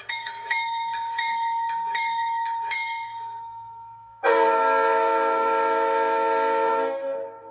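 Sound decoder in an LGB G-scale Amtrak Genesis model locomotive, heard through its speaker. A locomotive bell rings about five times and dies away, then a single diesel horn blast sounds for about two and a half seconds and cuts off.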